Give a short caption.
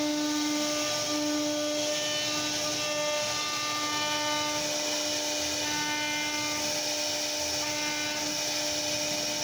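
CNC router spindle whining steadily at a high pitch as its bit cuts a relief carving into wood, with a hiss of cutting noise.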